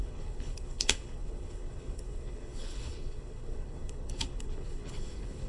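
A handful of sharp plastic clicks and ticks, the loudest just over half a second in, as fingers and a thin flathead screwdriver work at a laptop's plastic screen bezel to peel off a small adhesive screw cover, over a low handling rumble.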